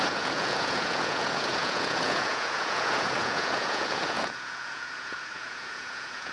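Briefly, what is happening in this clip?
Microlight trike in cruising flight: the steady drone of its engine and pusher propeller mixed with heavy wind rush on the microphone.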